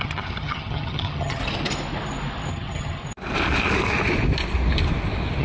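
Outdoor riding noise from a fat-tyre electric mountain bike: wind rushing over the microphone with tyre rumble. The sound comes in edited clips that break off abruptly, and the clip from about halfway in is louder, with heavier low rumble.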